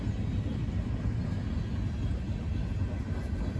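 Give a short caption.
Freight train cars rolling past on the track: a loud, steady rumble of steel wheels on rail, with some clatter from the wheels.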